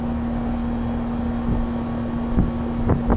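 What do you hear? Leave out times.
1988 Heil heat pump outdoor unit running in cooling mode, fairly quiet: a steady hum with a few light ticks.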